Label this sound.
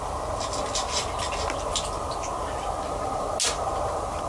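clicks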